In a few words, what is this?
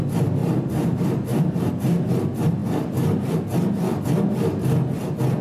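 hand saw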